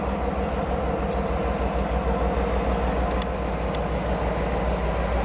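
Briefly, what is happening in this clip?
Taiwan Railway diesel locomotive hauling a freight train of open gondola wagons.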